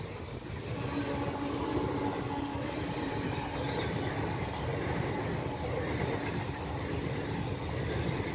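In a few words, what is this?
passenger train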